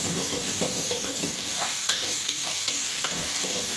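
Chicken with chilli paste, ketchup and soy sauce sizzling in a wok over a high gas flame while a metal ladle stirs and scrapes it. The ladle knocks sharply against the wok twice, about two and three seconds in.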